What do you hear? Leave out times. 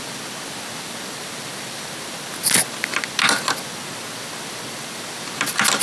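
E-Element mechanical gaming keyboard with red linear switches being pressed.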